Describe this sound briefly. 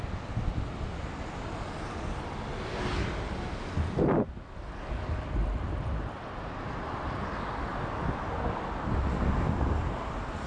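Road traffic: cars and other motor vehicles going by in a continuous noise that swells and eases as they pass, heard from a bicycle riding along the road.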